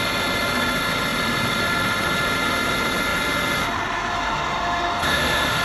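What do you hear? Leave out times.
Metal lathe turning a metal pulley blank with a TNGG carbide insert: a steady whine with several held tones, and a higher cutting hiss that switches on and off several times as the tool feeds.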